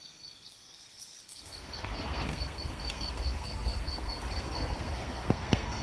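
An insect's high-pitched chirp, repeated steadily about five times a second. About one and a half seconds in, a louder outdoor rushing noise with a low rumble comes in, and there are a couple of sharp ticks near the end.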